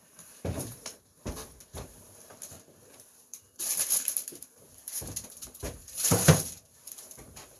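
Footsteps and knocks as someone walks in and sets things down, with loud crinkling of a plastic bag handled close by, twice, the louder near the end.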